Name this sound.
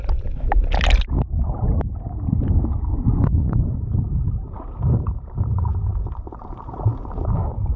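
water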